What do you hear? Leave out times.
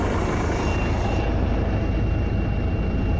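Helicopter heard from on board: a steady, loud rotor and engine rumble with a constant high whine over it.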